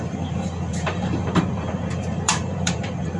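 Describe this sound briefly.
Kitchen clatter: a few sharp clinks and knocks of pots and metal utensils.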